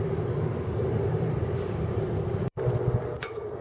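Steady background hum and low rumble, broken by a very short gap of silence about two-thirds of the way in, after which it carries on with a few faint clicks.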